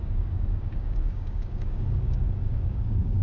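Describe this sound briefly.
Audi Q7 being driven, heard from inside the cabin: a steady low road-and-engine rumble.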